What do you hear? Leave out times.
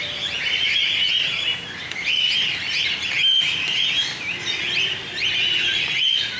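A large aviary flock of cockatiels and other small parrots chirping and chattering continuously in a dense, high-pitched mass of calls.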